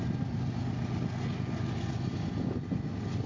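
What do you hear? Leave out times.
Union Pacific diesel locomotives hauling a coal train across a steel railway bridge, their engines running with a steady loud drone as the lead units pass close by.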